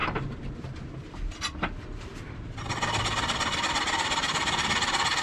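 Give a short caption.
An electric power tool's motor runs with a steady high whine in long stretches.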